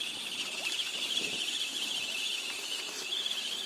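Spinning reel being wound in, its gears giving a steady high whir that swells and fades as the handle is turned faster and slower.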